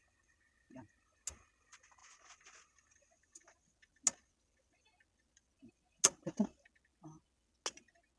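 Mostly near silence, broken by scattered faint clicks and light knocks: the small steel flan mold and its wire handle clinking against the gas burner's grate while sugar melts into caramel. The loudest cluster of knocks comes about six seconds in.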